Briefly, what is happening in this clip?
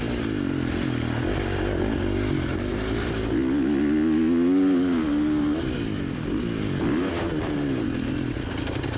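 Motocross bike engine being ridden hard, its pitch climbing and dropping over and over as the throttle is opened and shut, with several loud pulls through the stretch.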